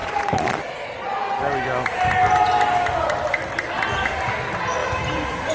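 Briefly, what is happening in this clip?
A basketball dribbled on a hardwood gym floor during live play, with sneakers squeaking and voices calling out across the court, all echoing in a large gymnasium.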